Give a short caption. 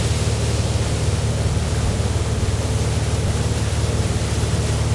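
Tow boat's inboard engine running steadily at speed, a low drone under a constant rushing noise of wind and churning wake water.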